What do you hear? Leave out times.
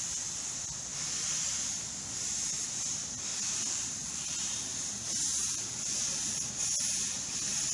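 Miniature live-steam locomotive hissing steam.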